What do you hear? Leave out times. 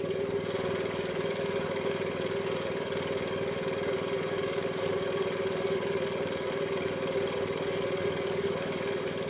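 Circular saw bench driven by a Honda-type single-cylinder petrol engine, running steadily.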